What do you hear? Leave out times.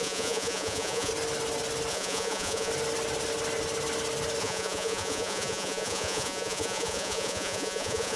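GSF40 concrete reclaimer running steadily: a constant machine hum with a steady whine, as its screw conveyor churns wet gravel out of the washing trough and rinse water splashes.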